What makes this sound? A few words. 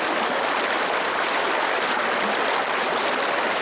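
river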